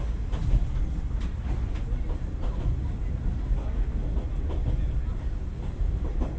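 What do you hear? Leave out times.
Interior running noise of a Kominato Railway KiHa 200 diesel railcar under way: a steady low rumble from the engine and wheels on the rails. Irregular clicks and knocks of the wheels and car body run over it.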